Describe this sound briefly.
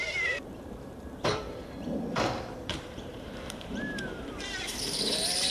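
BMX bike being ridden.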